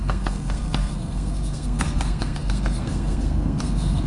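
Chalk writing on a blackboard: a string of short, irregular taps and scratches as the chalk strikes and drags across the board, forming characters.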